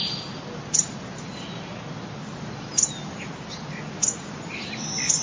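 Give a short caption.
Birdsong ambience on a loop.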